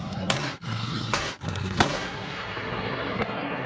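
Tank gunfire on a firing range: three sharp shots in the first half, less than a second apart, over a steady low rumble.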